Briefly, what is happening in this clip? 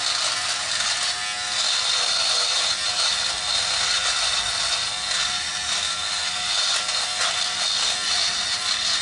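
Philips Norelco Multigroom 7000 face trimmer buzzing steadily as it cuts thick stubble, with louder stretches of cutting noise as the head is worked over the face.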